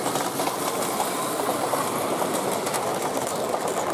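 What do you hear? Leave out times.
Large-scale model steam train running past close by on its track.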